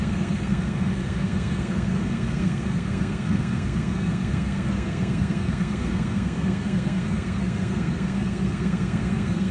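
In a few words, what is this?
gas furnace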